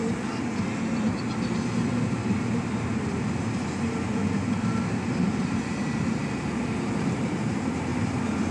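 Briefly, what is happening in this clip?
Steady road and engine noise inside a moving car's cabin, tyres running on a wet, slushy road.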